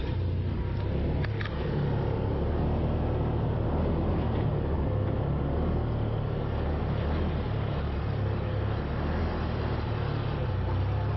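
UTV engine running steadily under load as the side-by-side drives along a dirt trail, a constant low drone with the rush of the open cab over it.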